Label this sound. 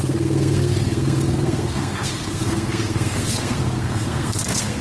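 motorcycle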